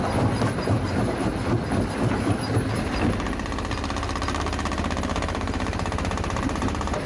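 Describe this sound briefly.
Stone jaw crusher running, rock clattering and crushing between its jaws over a steady machine hum.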